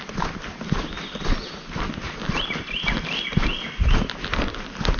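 Hiker's footsteps on a dirt and leaf-litter forest trail, irregular steps throughout. About two and a half seconds in, a bird sings a quick run of four repeated whistled notes.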